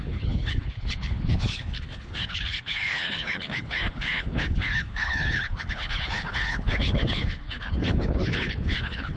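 A flock of black-headed gulls calling without pause, many harsh overlapping squawks, as they crowd in close for food offered by hand.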